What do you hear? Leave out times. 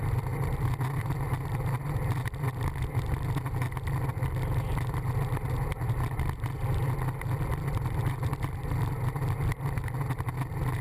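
Loud, steady low rumble of wind buffeting the microphone of an action camera mounted on a road bike riding at speed.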